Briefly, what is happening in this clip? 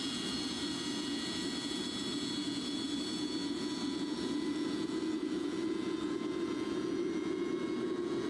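Small RC turbine jet engine being started on biodiesel.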